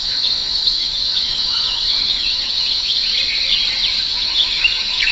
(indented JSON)
{
  "title": "Zhonggua Rd., Puli Township, Nantou County - Early morning",
  "date": "2015-06-11 05:07:00",
  "description": "Early morning, Bird calls, Croak sounds, Insects sounds",
  "latitude": "23.94",
  "longitude": "120.92",
  "altitude": "503",
  "timezone": "Asia/Taipei"
}